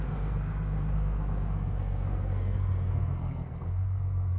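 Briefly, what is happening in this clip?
First-generation Dodge Ram 250's Cummins 5.9-litre inline-six turbodiesel running at low speed with a steady, loud low engine note while the plow truck manoeuvres.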